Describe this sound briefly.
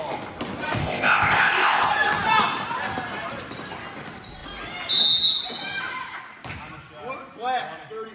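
Basketball bouncing on a gym court amid the shouting voices of players and spectators in an echoing hall.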